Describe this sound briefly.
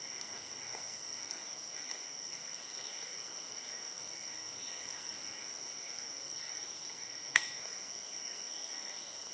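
Rainforest insect chorus: a steady high-pitched drone from insects.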